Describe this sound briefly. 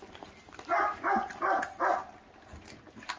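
Feral-dog puppies growling in two short runs of about four growls each while they feed on raw meat, with scattered clicks of chewing and paws on the crate between them.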